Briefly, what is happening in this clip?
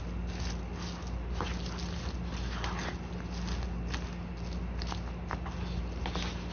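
A spoon mixing bibimbap in a bowl.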